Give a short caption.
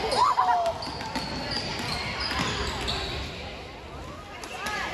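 Basketball bouncing on a gym floor during play, with voices of players and spectators echoing around the hall.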